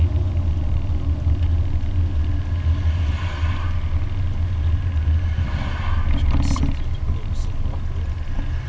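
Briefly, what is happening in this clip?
Interior engine and road noise of a Lancia Delta HF Turbo cruising along a country road: a steady low rumble.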